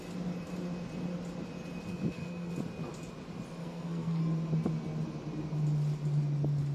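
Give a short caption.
MAN 18.240 bus's diesel engine and drivetrain running under way, heard from inside the passenger saloon.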